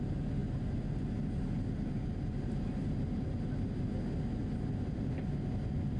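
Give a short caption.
Steady cabin noise of a Boeing 787-8 climbing after takeoff: a low, even rumble from its Rolls-Royce Trent 1000 turbofans and the airflow, with a faint steady tone running through it.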